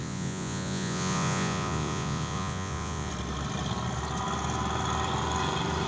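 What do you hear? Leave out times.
Massey Ferguson 240 tractor's three-cylinder diesel engine running as the tractor drives along.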